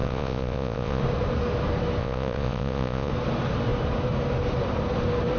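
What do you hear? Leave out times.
Steady low mechanical rumble with a constant mid-pitched hum.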